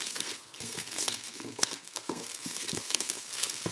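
Clear plastic wrapping film being pulled and peeled off a box by hand, crinkling with a few sharp crackles.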